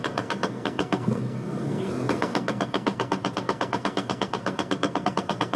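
Rapid, even tapping of a hammer's wooden handle butt on a 16-inch ceramic floor tile, settling it into the mortar bed. A few taps come first, then a short pause, then a steady run of about seven taps a second.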